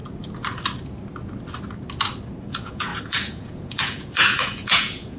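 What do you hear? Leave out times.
Small plastic clicks and rattles as a wire-harness connector is pushed together and a refrigerator door switch sensor is snapped into its plastic case. The clicks come irregularly.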